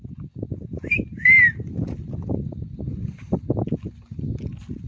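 Footsteps crunching and knocking irregularly over loose volcanic rock. About a second in come two short high whistled notes, the second loud and arching, and a quick rising whistle near the end.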